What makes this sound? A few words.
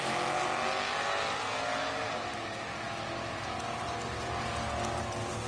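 race car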